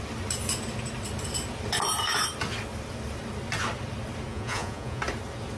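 A spatula stirring and scraping in a wok of stir-fried vegetables and egg, clinking against the pan with scattered sharp knocks and a louder clatter about one and a half seconds in, over a steady low hum.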